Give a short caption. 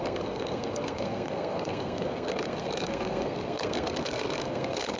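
Mountain bike rolling fast along a dirt track, heard from a camera mounted on the bike: a steady rushing of tyre and wind noise.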